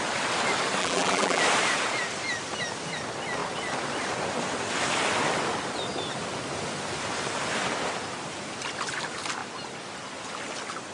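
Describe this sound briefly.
Sea surf washing in and drawing back in several slow swells.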